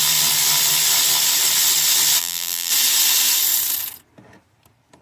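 Cordless electric ratchet running steadily for about four seconds as it backs out a 12 mm bolt at the bottom of the steering column, then stopping; a few faint clicks follow.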